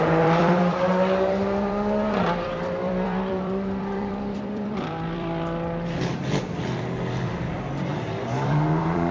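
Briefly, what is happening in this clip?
Race car engines accelerating through the gears: the engine notes climb in pitch and drop back at each upshift, several times over, with more than one car's engine heard at once.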